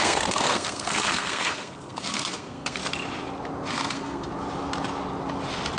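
Skis scraping and carving on snow in repeated loud bursts, loudest in the first second and a half, with a few sharp clacks between turns. A faint steady hum comes in about three seconds in.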